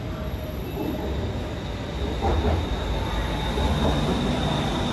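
BTS Skytrain train pulling into an elevated station: a steady rumble of wheels on the rails with a high-pitched whine, growing louder as it comes in.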